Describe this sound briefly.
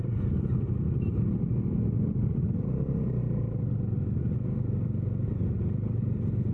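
Bajaj Dominar 250's single-cylinder engine running steadily on a dirt track.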